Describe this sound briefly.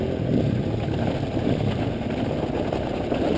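Dirt bike engine running at low, steady revs, with rattling and clatter as the bike rolls over a rocky trail.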